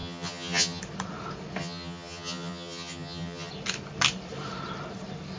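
Snap-off craft knife trimming moulded bits off a small plastic model buffer stop part: faint, irregular clicks and snips, the sharpest about four seconds in.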